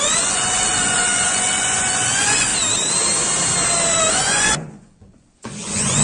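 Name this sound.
electric drill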